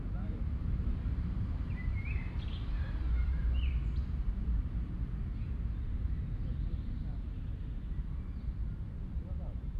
cologne, stadtgarten, parkbank weg süd
stereofeldaufnahmen im juni 2008 mittags
parkatmo und fliegerüberflug
project: klang raum garten/ sound in public spaces - in & outdoor nearfield recordings
parkbank weg süd, erste gabelung, 18 June 2008, 20:25